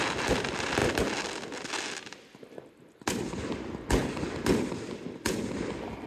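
Aerial fireworks display: shells bursting with loud crackling, a short lull about two seconds in, then five sharp bangs in quick succession, each trailed by crackle.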